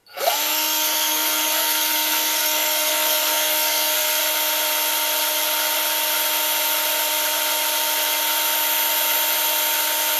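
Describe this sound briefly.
Cordless drill running steadily with a 5 mm glass drill bit grinding into a glass test tube.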